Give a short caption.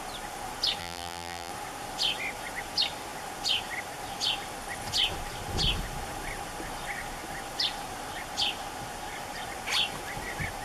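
European bee-eaters calling from a treetop.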